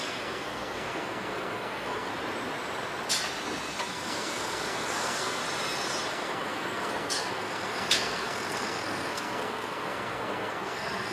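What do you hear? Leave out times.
Construction site din: a steady wash of heavy machinery engine noise.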